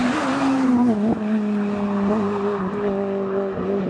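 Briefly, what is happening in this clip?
A Vauxhall rally car's engine running hard as the car drives past close by.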